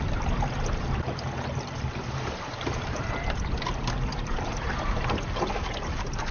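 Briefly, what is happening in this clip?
Water trickling and lapping along the hull of a slowly moving johnboat, under a low steady hum from the boat's bow-mounted motor.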